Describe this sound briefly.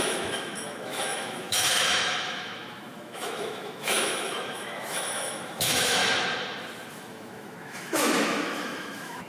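A loaded barbell with bumper plates is set down or dropped on the gym floor after each high pull.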